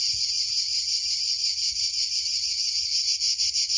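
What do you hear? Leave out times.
Cicadas singing in a dense summer chorus.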